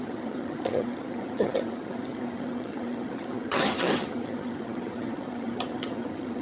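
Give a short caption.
Cordless drill-driver spinning out small laptop screws in three short runs.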